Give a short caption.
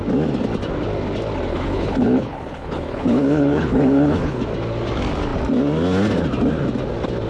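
Enduro dirt bike engine on a trail ride, its pitch climbing and falling again and again as the throttle is opened and closed, with short knocks here and there from the bike over rough ground.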